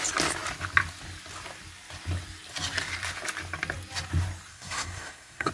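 Metal spatula scraping and knocking on a wok as sugar-glazed sweet potato chunks are turned, in irregular strokes, with light sizzling from the frying.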